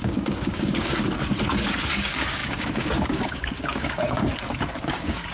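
A litter of puppies lapping milk from a shared bowl: a dense run of quick wet laps and slurps.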